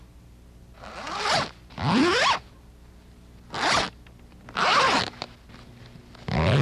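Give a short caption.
Zippers being zipped, about eight separate zips of different lengths.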